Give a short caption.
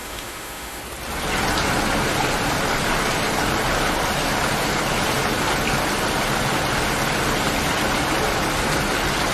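Steady rain falling, a constant patter with no other sounds.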